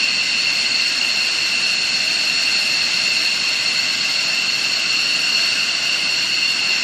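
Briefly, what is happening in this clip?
F-15 Eagle fighter jets' turbofan engines running at ground idle with a steady high-pitched whine over a rushing hiss.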